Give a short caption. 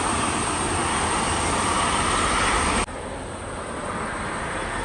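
Turboprop aircraft engines running with a steady noise.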